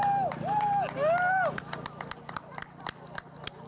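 A person's voice calling out three times in long, high, rise-and-fall cries. Then comes a run of hand clapping, about six claps a second.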